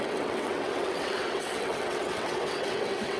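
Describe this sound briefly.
Freight cars rolling past on the mainline: a steady rumble and clatter of steel wheels on rail.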